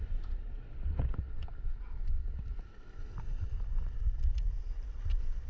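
Muffled low rumble of river water, swelling and dipping, with scattered small clicks and ticks, as heard by a camera held underwater during river spearfishing.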